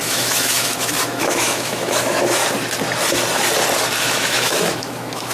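Bubble wrap and plastic bags rustling and crinkling as packed parts are handled and lifted out of a cardboard box, with a few light knocks as items are set down.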